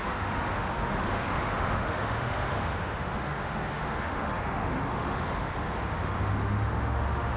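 Steady outdoor road-traffic noise, with a low rumble that swells near the end.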